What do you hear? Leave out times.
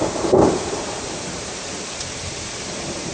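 Steady hiss of soft hail and sleet falling in a thunderstorm.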